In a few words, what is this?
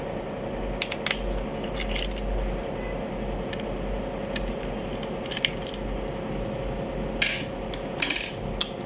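laptop disassembly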